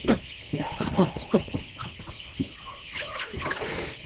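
Hens clucking, with soft wavering calls about three seconds in, among scattered short taps.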